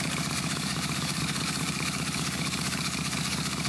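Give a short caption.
Harley-Davidson EVO Big Twin's air-cooled V-twin engine running steadily at a super high idle on a freshly installed Lectron HD carburetor, an idle the idle screw cannot bring down on the carb's factory settings.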